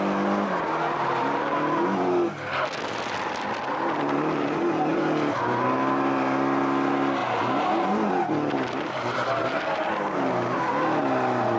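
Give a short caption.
Nissan 180SX's turbocharged four-cylinder engine revving up and down again and again through a drift, with the rear Kenda KR20 tyres squealing and skidding, heard from inside the cabin.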